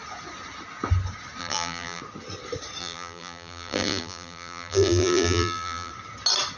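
Metal spoon clinking and scraping against a stainless steel plate and pot as cooked rice is served: scattered light clinks, a longer rattling scrape about four and a half seconds in, and a sharp clink near the end.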